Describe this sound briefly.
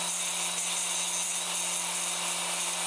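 Angle grinder running under load while a steel knife blade is pressed onto its spinning disc and ground away, giving a continuous harsh grinding hiss over the motor's steady hum.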